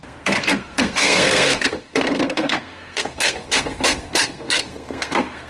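Cordless impact wrench running in short bursts on the bolts, the longest and loudest burst about a second in. Then a string of irregular clicks and clanks as the loosened bolts and metal bar are handled.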